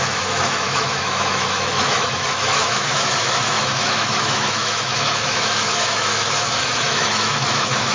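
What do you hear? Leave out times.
Circular cold saw for metal cutting through a 100 mm square metal tube: steady motor hum under a continuous loud cutting noise.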